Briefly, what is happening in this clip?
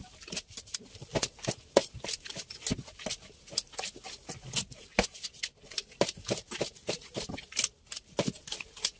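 Hands kneading and working soft, sticky semolina bread dough: a continuous run of quick, irregular sticky clicks and light pats.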